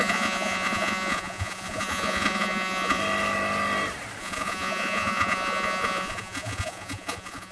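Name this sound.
outboard motor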